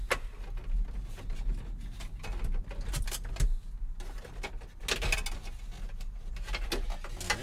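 Plastic dash trim of a 2nd-gen Dodge Ram being pried loose by hand: a string of clicks, snaps and rattles as the brittle instrument-cluster bezel's clips let go, over a steady low hum.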